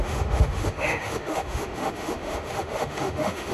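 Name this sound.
hand saw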